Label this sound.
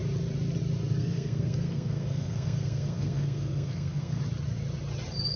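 engine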